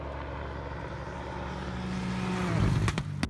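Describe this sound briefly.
A rally car's engine racing toward the listener on a gravel stage, getting louder and rising in pitch.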